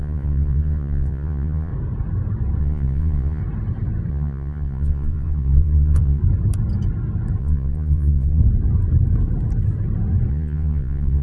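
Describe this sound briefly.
Steady low rumble of a moving car's tyres and engine, heard from inside the cabin while cruising at road speed.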